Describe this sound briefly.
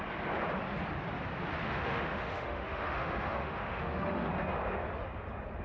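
Airbus A330-243's two Rolls-Royce Trent 700 turbofans at take-off thrust as the airliner rolls down the runway and lifts off.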